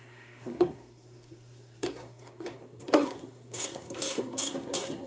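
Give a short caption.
Hand socket ratchet clicking as it runs in the bolts of a go-kart rear axle's flanged bearing carrier. Scattered clicks and knocks come first.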